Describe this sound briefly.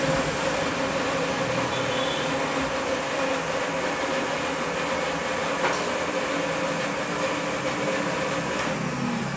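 Loud, steady mechanical rushing noise with a constant hum.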